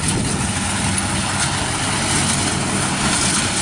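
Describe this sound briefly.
Diesel engines of Kubota rice combine harvesters running steadily while cutting and threshing rice: a constant low engine hum with a broad rushing noise over it.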